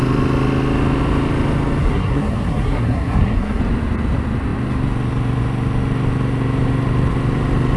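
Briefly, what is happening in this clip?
Yamaha Ténéré 700's parallel-twin engine running steadily while the motorcycle cruises at about 30 mph, with wind rumbling on the microphone.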